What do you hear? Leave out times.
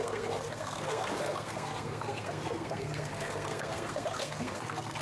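Running water trickling and burbling steadily, with a low steady hum underneath.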